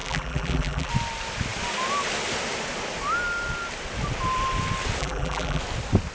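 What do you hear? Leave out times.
Small waves breaking and washing up a cobble beach in rough seas, with gusts of wind buffeting the microphone. A faint thin whistling tone shifts between a few pitches above the surf.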